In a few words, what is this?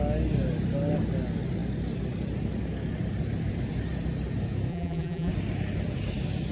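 vehicle engine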